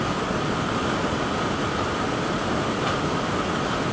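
Steady drone of a fishing trawler's machinery, an even rushing noise with a constant mid-pitched hum through it.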